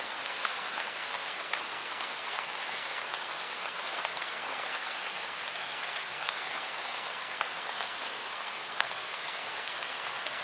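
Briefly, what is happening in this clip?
Steady rain from an added rain-sounds recording: an even hiss with a few faint sharp ticks scattered through it.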